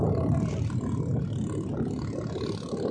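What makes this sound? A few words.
boat engine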